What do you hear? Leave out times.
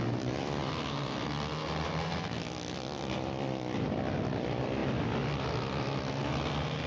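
Racing quad (ATV) engine running hard, its pitch rising and falling over and over as the throttle is worked, with a few short dips in loudness.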